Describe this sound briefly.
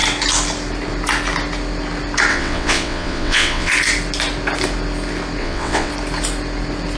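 Close-up eating sounds of whole cooked shrimp being bitten and chewed: irregular sharp crunches and crackles, about a dozen, over a steady low hum.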